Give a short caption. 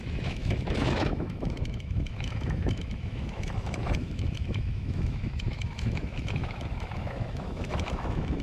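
Mountain bike riding fast downhill on a dirt trail: wind buffeting the bike-mounted microphone, tyres rolling over the ground, and the bike rattling with frequent clicks and knocks over bumps.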